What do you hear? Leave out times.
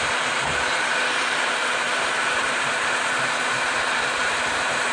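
Bosch heat gun running steadily, a constant rush of blown air with a faint steady motor hum.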